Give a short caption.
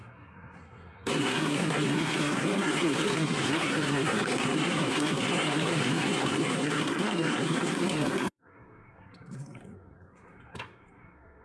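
Drum-type chicken plucker running with a rooster inside: a loud, steady rushing noise as the spinning rubber-fingered drum tumbles the bird and strips its feathers.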